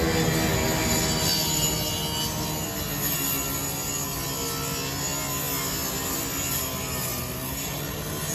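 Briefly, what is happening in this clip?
Handheld rotary cut-off saw running and cutting into a burned car's sheet metal, giving a continuous grinding whine.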